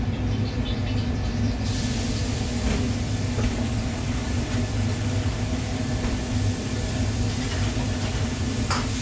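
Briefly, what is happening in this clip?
Stir-frying in a wok on a commercial gas range: a steady low rumble of burners and extractor hood.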